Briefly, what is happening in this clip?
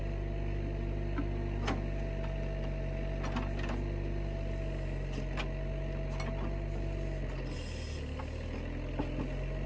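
Bobcat mini excavator's diesel engine running steadily under digging load with a whine over it, its note dropping briefly a few times as the arm works. Scattered knocks and scrapes of the steel bucket against soil and roots.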